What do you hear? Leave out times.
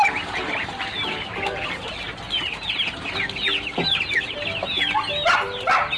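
Chickens and chicks calling continuously.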